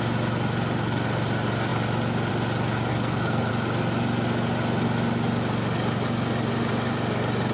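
KD500 WG mini rice milling machine running steadily under belt drive while rice passes through it, a loud continuous mechanical hum. Its note shifts slightly just after the start as the outlet control is adjusted.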